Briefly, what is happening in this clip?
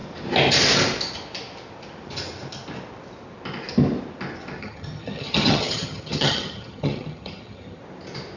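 Electrical wires being worked into a metal old-work electrical box.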